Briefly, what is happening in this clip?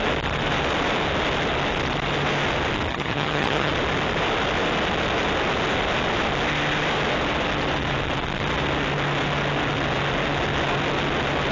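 Small engine of a radio-controlled model airplane running steadily in flight, heard through the onboard camera's microphone under heavy wind rush, loud enough to distort.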